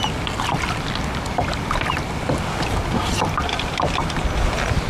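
Kayak paddle dripping and small water splashes around the hull, with scattered light knocks and clicks as the paddle is handled and laid across the kayak and an insulated tumbler is picked up.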